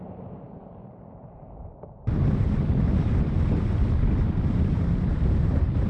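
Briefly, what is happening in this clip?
Subaru XV pulling away over a gravel track, its tyre and stone-spray noise fading with a faint steady engine hum.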